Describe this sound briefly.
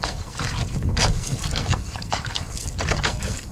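Water slapping and splashing against the hull of an 11-foot Snark sailboat under way, in frequent irregular slaps, over a steady low rumble of wind on the microphone.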